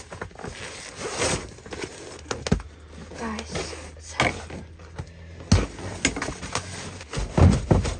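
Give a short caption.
A rolled-up sleeping pad being unrolled onto a camping cot, fabric rustling as it is spread and smoothed flat.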